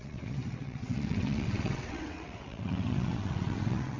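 An engine revved twice, in two bursts of about a second each with a rapid low pulsing, then settling back down.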